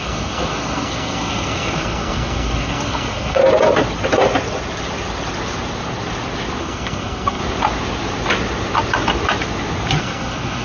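Steady bubbling and trickling water from aquariums, with a loud cluster of knocks about four seconds in and several sharp clicks later on.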